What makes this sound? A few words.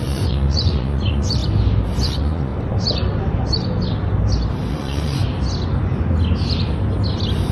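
bird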